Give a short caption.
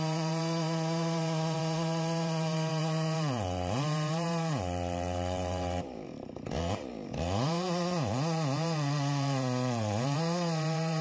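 Holzfforma G466 chainsaw, a two-stroke clone of the Stihl 046/MS 460 with a 28-inch bar and full-chisel chain, running at full throttle as it cuts through an ash log.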